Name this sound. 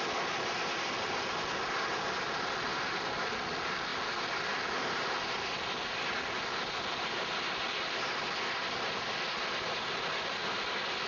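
firework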